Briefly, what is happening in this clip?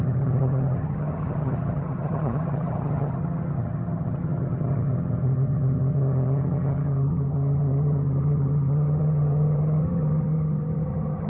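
1991 Honda Accord's four-cylinder engine running hard at racing speed, heard onboard over steady road and wind noise.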